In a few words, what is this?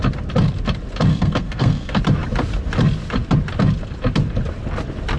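sail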